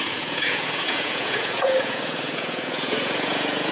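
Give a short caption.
Steady faint hiss of outdoor background noise.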